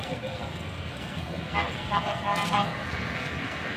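A vehicle horn sounds about two seconds in, a short toot and then a longer one, over a steady rumble of traffic and crowd voices.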